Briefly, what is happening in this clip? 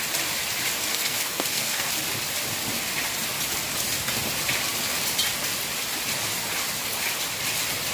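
Hail and heavy rain falling on hard, wet paved ground: a steady hiss with scattered sharp ticks from hailstones striking.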